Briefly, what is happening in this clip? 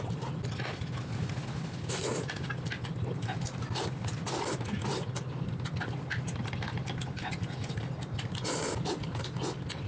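Sporadic small clicks, taps and rustles of people eating a meal at a table, over a faint steady hum.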